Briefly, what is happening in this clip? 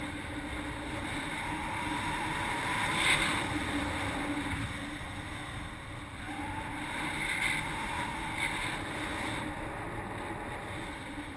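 Wind rushing over the microphone of a paraglider pilot's action camera in flight, swelling and easing.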